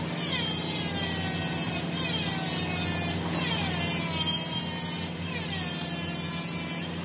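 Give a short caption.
Lathe spinning a hydraulic breaker's piston while a handheld die grinder polishes it, throwing sparks, over the lathe motor's steady hum.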